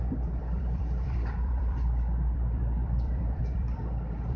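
Low steady rumble of a JR West 225-series electric train heard from inside the front car, behind the driver's cab, with a few short faint clicks.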